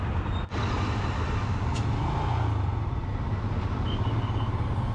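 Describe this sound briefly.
Royal Enfield Himalayan's single-cylinder engine running at low speed while filtering through slow truck traffic.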